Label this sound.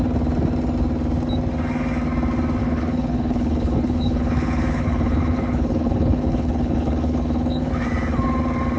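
autopilot motor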